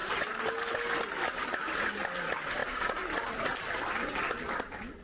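A room of people applauding, many hands clapping together; the clapping cuts off abruptly near the end.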